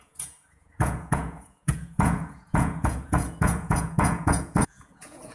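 Wooden pestle pounding chilies and garlic in a clay mortar: a quick run of dull knocks, about three to four a second, stopping about a second before the end.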